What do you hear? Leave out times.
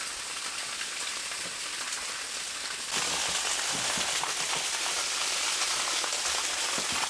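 Water pumped out of an above-ground pool, gushing from a hose in a steady stream and splashing down onto ice and snow.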